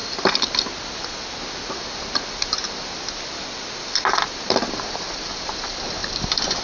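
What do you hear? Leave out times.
Small sharp clicks and scrapes of a screwdriver working a handheld trolling-motor remote apart and prying the CR2032 coin cell from its holder on the circuit board. They come in scattered clusters.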